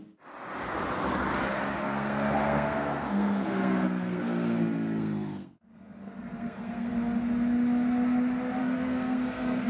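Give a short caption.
Motorcycles riding past one after another, five in turn, each engine's note dropping in pitch as it goes by. The sound breaks off sharply between passes.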